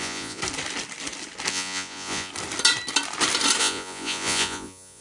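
Frozen sweet potato fries being poured from their bag into a metal air fryer basket: a long, rattling clatter of many small, hard, frozen pieces hitting the basket and each other. It stops about a second before the end.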